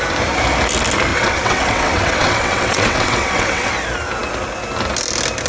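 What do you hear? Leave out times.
Electric hand mixer running, its beaters mashing boiled potatoes in a stainless steel pot.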